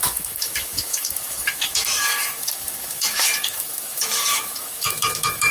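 Corn fritter batter deep-frying in hot vegetable oil, a steady sizzle full of sharp crackling pops. A metal spoon scrapes and clinks against the stainless steel pan as it scoops out stray bits of batter.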